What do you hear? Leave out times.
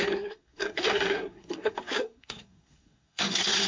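Parts of a Rhino bulk candy machine's dispensing head being pulled out and handled: irregular scraping and clattering.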